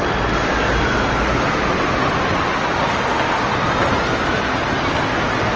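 Steady rumble and hiss of traffic-like noise, with a faint tone that slowly rises and falls.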